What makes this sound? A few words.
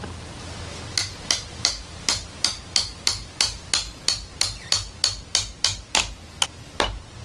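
knife on bamboo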